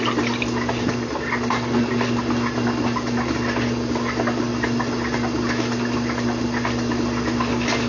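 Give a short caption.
Electric potter's wheel running with a steady hum while wet hands throw a clay wall, the wet clay and slip giving a constant fine crackle of small squelching ticks, with a few sharper clicks.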